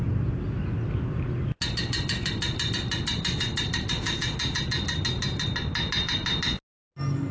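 Rapid, even ticking like a ratchet, about seven sharp clicks a second, starting abruptly about one and a half seconds in and cutting off suddenly near the end.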